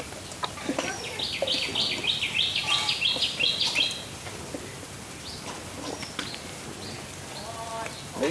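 A bird calling: a quick run of about a dozen short, high chirps, roughly five a second, starting about a second in and lasting nearly three seconds. Faint scattered clicks follow.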